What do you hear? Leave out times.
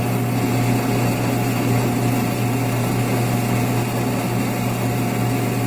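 Metal lathe running steadily with a constant motor hum and whine, its chuck turning an AR-15 buffer while a parting tool cuts off the buffer's flared end.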